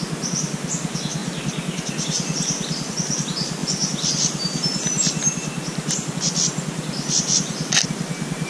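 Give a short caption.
Small birds chirping and twittering in short, high calls with a faint steady hum beneath.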